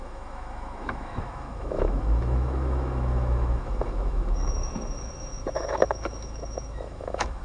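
Car engine and drive rumble heard from inside the cabin as the car moves off, strongest for a couple of seconds near the middle, followed by a run of light clicks in the second half.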